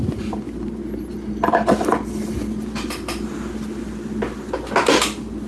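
A trading-card box and its wrapped pack being handled by hand: a few short knocks and rustles, the loudest about four and a half seconds in, over a steady low hum.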